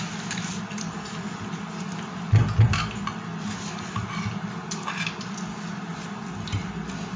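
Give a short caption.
Eating from a steel plate: scattered clinks, taps and scrapes of fingers and a spoon on the plate.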